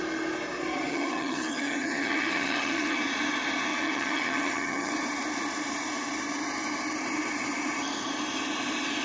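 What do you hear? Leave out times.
SuperFlow flow bench running steadily, its motors drawing air through a cylinder head's intake port at about 27 inches of water test pressure, flowing about 212 CFM. A loud, even rush of air with steady tones held through it.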